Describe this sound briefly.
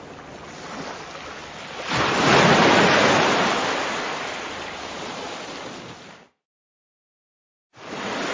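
Ocean surf: small waves breaking and washing up on a sandy beach.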